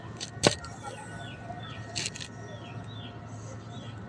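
Birds calling faintly in a series of short falling chirps, about two a second. A single sharp tap comes just under a second in, and a brief scuff about two seconds in.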